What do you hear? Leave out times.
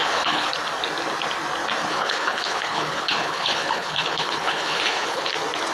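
A cat crunching dry kibble.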